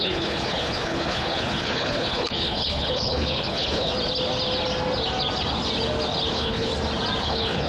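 Busy outdoor street ambience: a steady wash of traffic and people noise with birds chirping, and a series of long held notes that step up and down in pitch.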